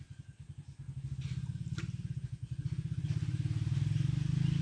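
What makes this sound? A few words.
engine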